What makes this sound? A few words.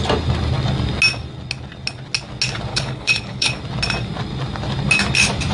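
kitchenware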